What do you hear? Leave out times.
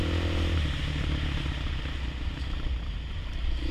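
Off-road trail motorcycle engine running under the rider.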